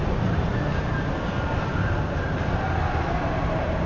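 Steady low rumble of outdoor city background noise, traffic and crowd blended together, with faint drifting tones above it.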